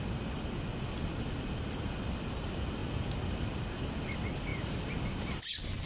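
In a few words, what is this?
background rumble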